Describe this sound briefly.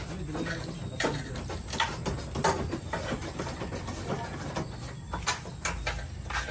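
A rooster crowing.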